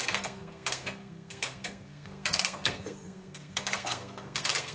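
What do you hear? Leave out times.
Hand-cranked hard rubber tire machine being worked.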